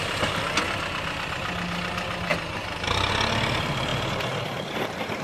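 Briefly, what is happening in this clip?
Farm tractor engine running steadily as the tractor drives off through the field.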